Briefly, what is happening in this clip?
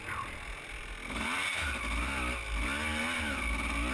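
Enduro dirt bike engine revving up and down over and over, its pitch rising and falling with the throttle as the bike works along rough trail, with a few louder surges and one sharp knock.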